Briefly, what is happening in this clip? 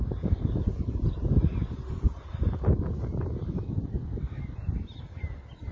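Uneven low rumble of wind buffeting an outdoor microphone.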